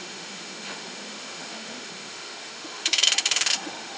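Ride train rolling slowly on its track with a steady low rumble. About three seconds in, a loud, rapid rattling clatter lasts just under a second.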